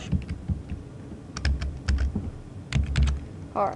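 Keys tapped on a computer keyboard in a few short groups of clicks as a number is typed into a field.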